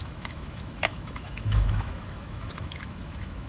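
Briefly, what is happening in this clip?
A dachshund biting and chewing the leaves of a potted plant: faint, scattered crisp clicks over a low hiss.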